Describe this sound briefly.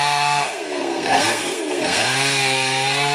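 Gasoline chainsaw cutting through a felled coconut palm trunk. Its engine pitch falls and rises over and over as the chain bites into the wood in the first part.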